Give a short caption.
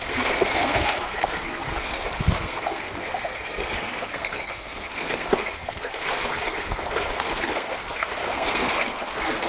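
Lake water lapping and gurgling against a rocky shore, a steady babble.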